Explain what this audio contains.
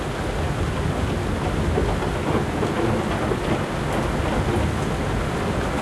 Rain on tin roof, dripping onto tin window sills
Pattering of rain on a metal roof, with water dripping onto the window sills. The windows are slightly open, so the noise isn't completely muted. Outside, rain falls onto concrete and asphalt
pattering, rain